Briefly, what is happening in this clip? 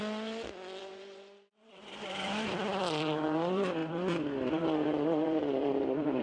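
Rally car engines revving hard as cars drive past.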